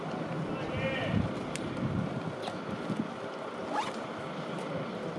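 Open-air ballpark ambience from the stands: a steady rush of background noise with faint spectator voices, broken by a few short sharp clicks.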